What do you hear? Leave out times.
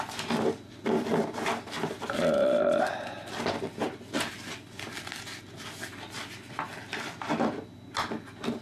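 Plastic pieces of a snap-together Transformers Construct-Bots Optimus Prime figure clicking and knocking as they are twisted and handled, mixed with the pages of a paper instruction booklet being turned.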